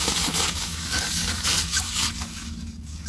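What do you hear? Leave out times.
Close-up chewing of a flaky-crusted chicken pot pie pocket: many small crunches and mouth clicks over a low steady hum.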